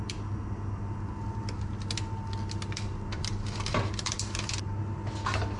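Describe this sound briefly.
Scattered clinks and clatters of kitchenware: a metal baking tray, a spatula and a ceramic plate knocking together while food is served.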